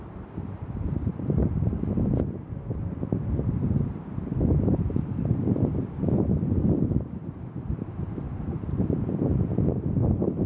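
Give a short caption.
Wind buffeting the microphone, a low rumble that rises and falls in gusts.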